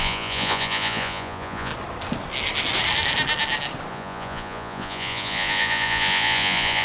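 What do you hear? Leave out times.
Goat bleating: three long, drawn-out, wavering bleats.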